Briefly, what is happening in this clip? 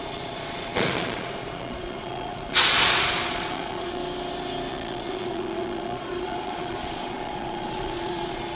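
CNC hydraulic press brake running with a steady hydraulic power-unit hum.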